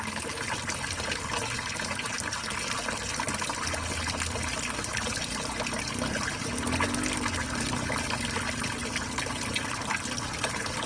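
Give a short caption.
Water streaming down the sides of a tub and splashing steadily onto a stone floor.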